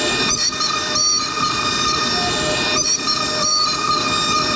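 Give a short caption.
Avid CNC router spindle whining at a steady high pitch while a Whiteside 1502 90-degree V-bit V-carves lettering into pine.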